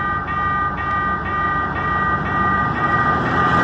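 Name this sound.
level crossing alarm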